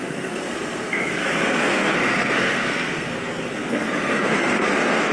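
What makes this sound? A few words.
ocean waves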